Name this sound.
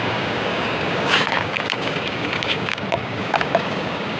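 sea waves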